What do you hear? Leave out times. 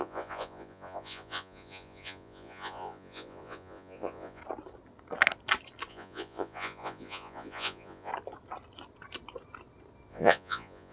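Close-miked chewing and biting: a person eating spicy fried chicken with rice by hand, with irregular wet mouth clicks and crunches and a few sharper bites standing out.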